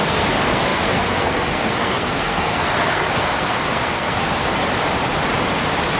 龜灣, Lüdao Township - On the coast
On the coast, Sound of the waves
Zoom H2n MS +XY